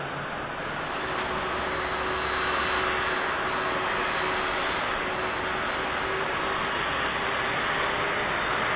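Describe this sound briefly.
American Airlines Boeing 787-8 Dreamliner's GEnx-1B turbofans at takeoff power during the takeoff roll. The jet noise grows steadily louder as the airliner accelerates toward the microphone, with a high fan whine running through it.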